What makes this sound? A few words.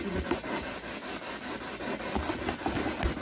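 clicks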